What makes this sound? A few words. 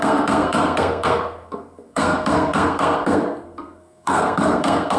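mallet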